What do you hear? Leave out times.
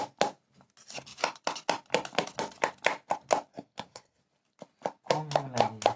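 Rapid, rhythmic knocking of a kitchen tool crushing the tamarind chutney ingredients by hand.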